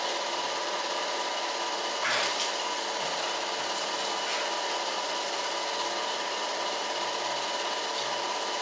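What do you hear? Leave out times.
Three Eumig super 8mm projectors running together, a steady mechanical whirr with an even hum. A few short knocks break it.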